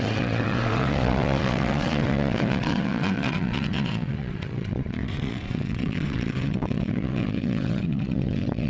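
Several dirt bike engines revving hard as the bikes race along a dirt track, their pitch rising and falling with the throttle.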